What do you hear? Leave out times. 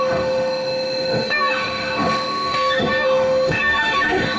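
The bell of a Mikado steam locomotive ringing steadily, struck over and over as the engine moves.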